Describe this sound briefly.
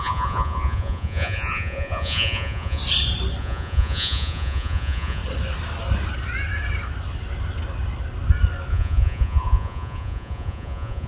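An insect singing in the forest undergrowth.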